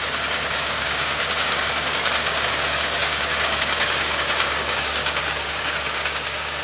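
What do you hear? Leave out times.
John Deere tractor's diesel engine running steadily while its front-mounted Vasundhra Super Reaper cuts standing paddy, with the cutter bar rattling continuously.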